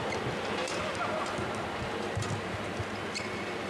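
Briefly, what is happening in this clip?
Badminton rally.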